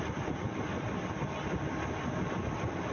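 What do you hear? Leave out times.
Steady rush of wind and road noise from a moving motorcycle, with three brief swells along the way.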